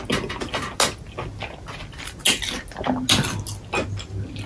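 Taco salad with broken crisp taco shell pieces being bitten and chewed close to the microphone: three sharp crunches, about one, two and a half and three and a half seconds in, with soft chewing between.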